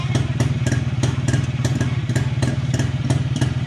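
Kawasaki HD3's 125 cc two-stroke single-cylinder engine, freshly overhauled, idling steadily with a light regular tick about three to four times a second.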